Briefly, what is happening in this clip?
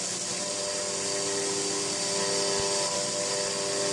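A robot-held milling spindle cutting white stone under a water spray: a steady high hiss of cutting and spray over several steady whining tones that fade in and out as the tool moves across the stone.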